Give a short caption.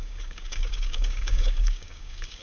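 Wind buffeting a helmet-mounted camera's microphone during a fast mountain-bike descent, with the tyres rolling over loose dry dirt and the bike rattling in many small clicks.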